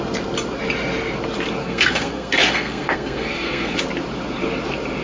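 A metal fork clicking lightly against a dish of salad a few times while someone eats, over a steady low room hum.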